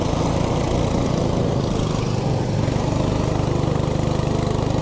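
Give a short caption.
Go-kart engine running steadily at speed, heard from the driver's seat, its pitch and loudness holding even.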